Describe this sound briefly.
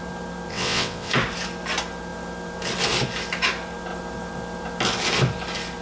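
Kitchen knife slicing an onion on a plastic cutting board: scattered soft chops and scrapes in short clusters, over a steady hum.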